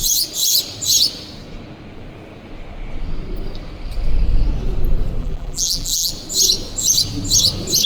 Noisy sparrows discuss on a square called Voie de l'Utopie.
Ottignies-Louvain-la-Neuve, Belgium